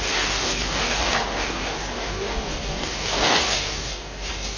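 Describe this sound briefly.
Small-kitchen handling sounds: steady rustling with a few scattered light knocks of things being set down.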